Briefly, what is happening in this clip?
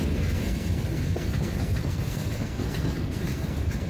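Freight train's covered hopper cars rolling past close by: a steady low rumble with scattered wheel clacks as the wheels cross rail joints.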